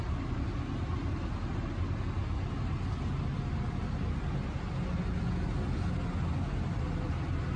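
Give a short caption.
Ford 6.7L Power Stroke turbo-diesel idling steadily.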